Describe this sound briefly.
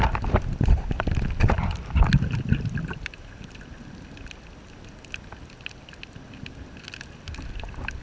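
Underwater camera sounds: irregular clicks and knocks of hands and gear against the housing.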